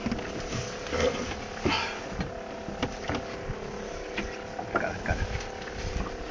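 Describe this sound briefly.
Boat engine running steadily, with scattered clicks and knocks from the fishing rod and reel being worked, and one sharper knock late on.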